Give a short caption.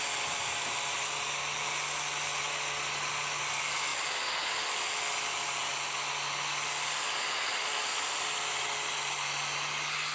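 Angle grinder fitted with a foam-backed sanding disc, running steadily as it sands jackfruit (langka) wood, with a steady motor whine over the rasp of the disc.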